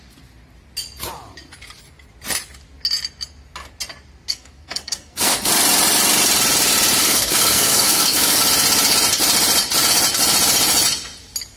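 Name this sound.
impact wrench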